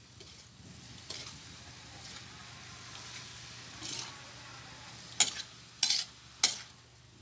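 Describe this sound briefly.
Metal spatula clanking and scraping against an aluminium wok while ground pork and sliced hotdogs are stir-fried, over a steady sizzle.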